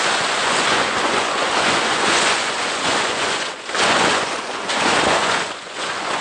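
Tent fabric rustling and flapping as the FireHiking Fireyurt hot tent is bunched up and stuffed for packing. It comes in rushing swells, the loudest about four seconds in.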